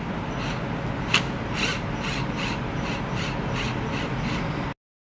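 Cordless drill/driver running as it drives a circuit breaker's terminal screw, a steady motor sound. A sharp click about one and a half seconds in is followed by a run of even clicks, about three a second. Near the end the sound cuts out completely for half a second.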